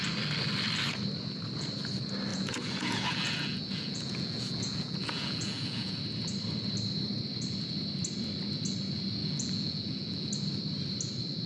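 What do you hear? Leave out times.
Crickets and other insects calling in a steady high-pitched drone.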